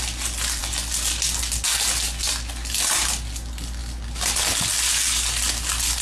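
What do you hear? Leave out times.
Bowman baseball card pack wrappers being ripped open and crinkled by hand in irregular crackling bursts, with cards handled in between.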